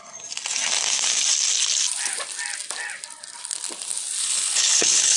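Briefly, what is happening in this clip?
Hot coconut oil sizzling in a pan, with mustard and fenugreek seeds crackling.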